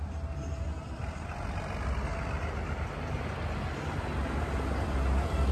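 Large farm tractor's diesel engine running as it drives past, with a deep rumble that grows louder as it nears.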